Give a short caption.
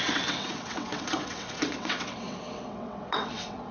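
Shaving brush swirling hybrid shaving soap into lather in a ceramic shaving scuttle: a steady wet, crackly swishing.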